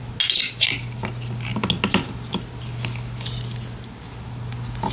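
Small plastic clicks and taps of batteries being handled and pressed into the plastic holder of a clamp meter's battery cover: a few sharp clicks about half a second in, a few more around two seconds, and one near the end, over a faint steady hum.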